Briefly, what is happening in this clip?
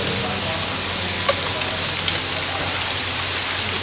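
Steady rain hiss.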